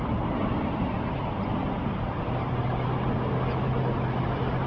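Steady drone of distant road traffic, with a low engine hum growing stronger about two seconds in.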